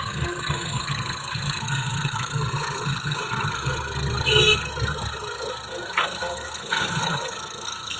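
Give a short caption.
Excavator's diesel engine and hydraulics working steadily as it scoops sand and tips it into a tractor trolley, with a few sharp knocks.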